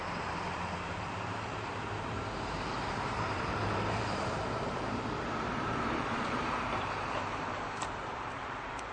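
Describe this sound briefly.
Diesel locomotive of an MBTA commuter train approaching, its engine droning low and steady over the rumble of the train, swelling slightly as it nears.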